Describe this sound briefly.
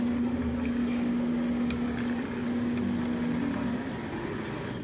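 Automatic quilting sewing machine running as it stitches a large padded headboard panel.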